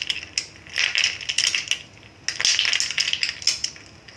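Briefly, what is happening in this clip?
Ice cubes dropped one after another into a drinking glass, clinking against the glass and each other, about a dozen sharp clinks with a brief high ring.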